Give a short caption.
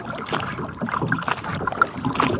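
Water lapping and splashing against the plastic hull of a kayak under way.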